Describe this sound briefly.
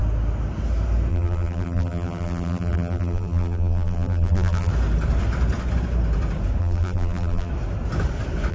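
Cabin noise of a London double-decker bus heard from the upper deck.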